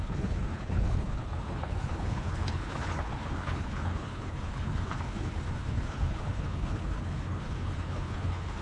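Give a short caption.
Inside a car's cabin while driving on a gravel road: a steady low rumble of engine and tyres on the gravel.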